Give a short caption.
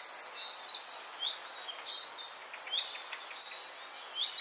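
A chorus of many small songbirds chirping and singing over one another, with quick chirps, sliding notes and rapid trills throughout.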